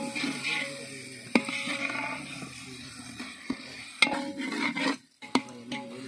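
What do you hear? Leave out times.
A long steel ladle stirring tomato and onion masala frying in oil in a large aluminium pot. The oil sizzles while the ladle scrapes the pot and clinks sharply against the metal rim and sides several times.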